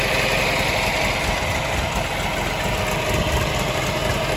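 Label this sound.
backhoe engine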